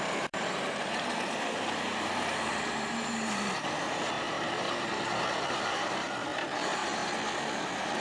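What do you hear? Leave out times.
Scania truck tractor's diesel engine revving as the truck slides around on dirt, its pitch rising and falling several times, under a dense rushing noise.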